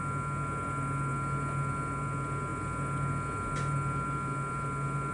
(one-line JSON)
{"title": "Van Buren State Park, South Haven, Michigan, USA - Van Buren State Park", "date": "2021-07-23 14:40:00", "description": "Recording outside a building in Van Buren State Park.", "latitude": "42.33", "longitude": "-86.31", "altitude": "197", "timezone": "America/Detroit"}